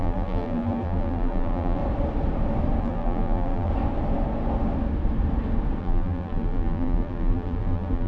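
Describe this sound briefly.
JR East E231 series 800-subseries electric train heard from inside a motor car: the Mitsubishi IGBT VVVF inverter and traction motors whining over steady wheel-on-rail rolling noise as the train runs.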